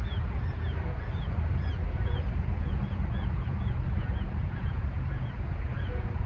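Small birds chirping: short, high, arched notes repeated a few times a second, over a steady low rumble.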